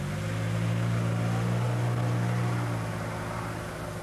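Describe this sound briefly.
Car engine running as the car drives past.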